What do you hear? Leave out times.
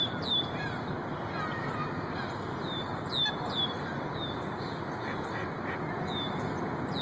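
Red-winged blackbird calling.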